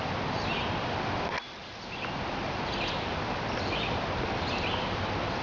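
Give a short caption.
Outdoor creek-side ambience.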